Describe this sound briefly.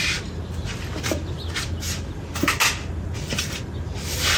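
A hammer striking a nail held in pliers against a painted wooden board.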